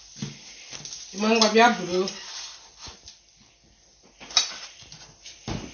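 Spatula scraping a frying pan and a plate clinking as a cooked flatbread is lifted onto it, with several sharp clicks. A short, wavering voice sound about one and a half seconds in is the loudest thing.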